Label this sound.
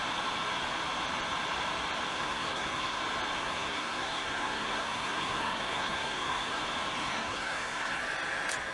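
heat gun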